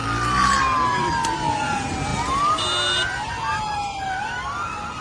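Several police vehicle sirens wailing at once, out of step with each other: each tone sweeps up quickly, then falls away slowly over a couple of seconds.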